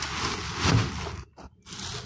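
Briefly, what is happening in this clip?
Weeds and grass being pulled up by hand: irregular bursts of rustling and tearing as the clumps and roots come out of the ground.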